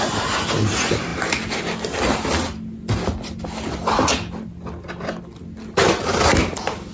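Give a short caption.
A cardboard shipping box being opened: packing tape slit and torn with a box cutter, cardboard flaps pulled back, and tissue paper and a paper insert rustling.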